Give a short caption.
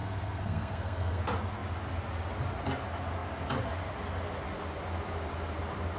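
Chef's knife chopping bird's eye chilies on a wooden cutting board.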